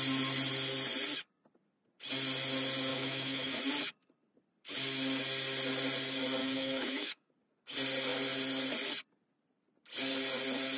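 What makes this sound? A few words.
power drill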